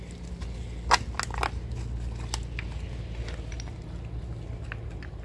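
Footsteps crunching on loose stones and gravel as people walk up a rocky slope, with stones knocking and clicking underfoot, loudest about one to one and a half seconds in, over a steady low rumble.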